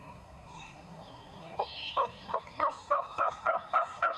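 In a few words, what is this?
turkey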